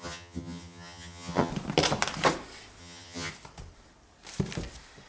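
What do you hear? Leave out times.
Books being handled and set down.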